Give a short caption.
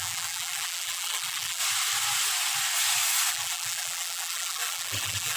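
Marinated chicken pieces sizzling steadily as they fry in melted butter in a pan, with more pieces being added one at a time.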